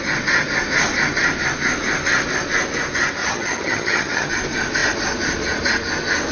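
OO gauge model train running through the layout's station, making a rapid, even beat of about four or five strokes a second over a steady hiss.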